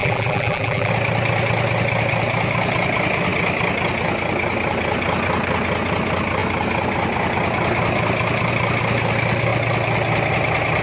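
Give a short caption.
Mitsubishi Fuso 6D15 inline-six diesel engine idling steadily.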